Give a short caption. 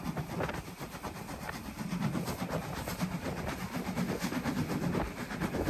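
Steam-hauled train running, with a steady rumble and rattle of wheels and carriages on the track.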